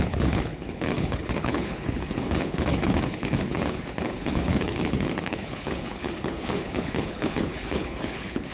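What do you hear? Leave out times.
Fireworks display: a dense, continuous barrage of bangs and crackling, many shells going off in quick succession.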